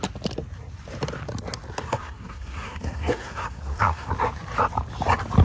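XL pit bull dogs play-fighting: scattered short clicks and scuffling at first, then a run of short, louder yips and whimpers from about halfway on.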